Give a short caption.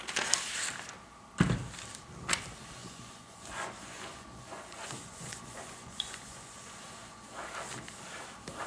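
Household iron sliding over silicone release paper.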